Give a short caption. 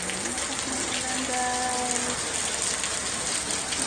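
Heavy rain falling steadily, a constant hiss with water running and gushing on the wet pavement.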